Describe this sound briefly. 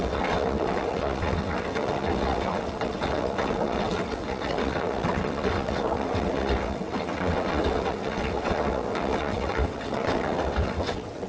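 Whirlpool Duet WFW97HEDC front-loading washer's drum tumbling a load of wet towels in the main wash.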